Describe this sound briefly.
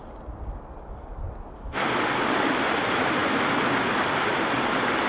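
Creek water rushing steadily over its bed.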